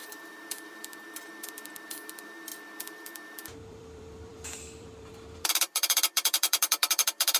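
TIG welding arc on sheet steel, starting about two-thirds of the way through as a loud rapid pulsing crackle, about eight to ten pulses a second. Before it, only a faint steady high hum with light ticks.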